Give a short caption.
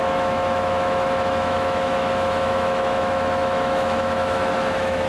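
EMD diesel-electric locomotive idling, a steady low engine rumble under a strong whine; the whine sags slightly in pitch late on.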